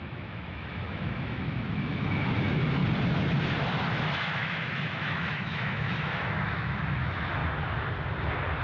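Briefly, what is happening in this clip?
Jet aircraft flying past.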